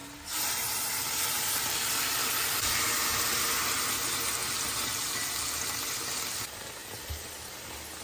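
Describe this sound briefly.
Teriyaki-marinated chicken thighs frying in a hot oiled pan.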